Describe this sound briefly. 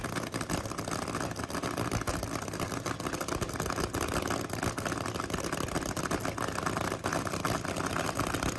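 A car engine running steadily at an unchanging pitch, with a dense rumbling noise over it.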